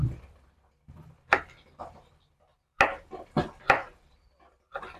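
Kitchen knife chopping chayote on a wooden cutting board: about seven separate chops at an uneven pace.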